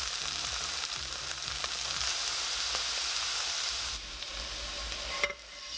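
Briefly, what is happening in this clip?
Shredded zucchini-and-potato pancake sizzling steadily as it fries in plenty of cooking oil in a nonstick pan, with a few sharp knocks along the way.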